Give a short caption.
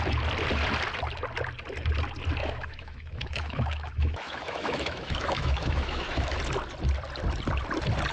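Water sloshing and splashing against a paddleboard at the waterline as dogs paw and dip into it, with wind rumbling on the microphone during the first part.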